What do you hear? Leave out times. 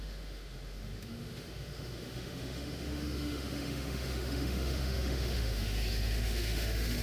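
Motor traffic on a wet road.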